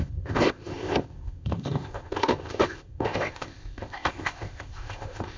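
A cardboard shipping box being opened by hand: packing tape pulled off and cardboard flaps rubbing and scraping, with a few sharper knocks of the box being handled about one and a half to two and a half seconds in.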